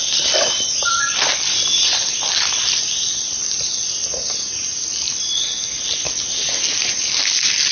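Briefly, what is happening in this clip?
Forest ambience.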